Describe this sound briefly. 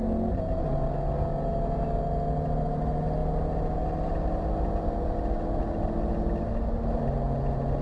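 Acura Integra race car's four-cylinder engine heard from inside the stripped cockpit, running hard at high revs over constant wind and road noise.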